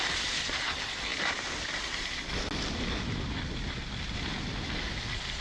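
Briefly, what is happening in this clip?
Wind rushing over an action camera's microphone during a downhill run on snow blades, mixed with the continuous scraping hiss of the short skis sliding on packed snow. It swells and eases as speed changes.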